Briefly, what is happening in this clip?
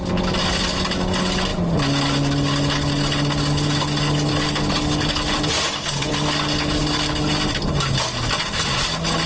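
Audi 80 rally car's engine heard from inside the stripped cabin, held high in the revs.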